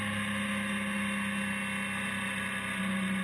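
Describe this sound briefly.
Honda NC700X parallel-twin motorcycle engine running steadily at road speed, mixed with wind and road noise, as heard from a camera mounted on the bike.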